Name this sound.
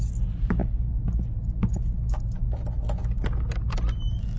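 ambient hum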